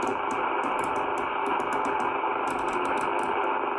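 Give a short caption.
Channel selector knob of a Marko CB-747 CB radio clicking through its detents in quick runs as it is turned, with short pauses between runs. Under it, a steady hiss of static comes from the radio's speaker as it steps through empty channels.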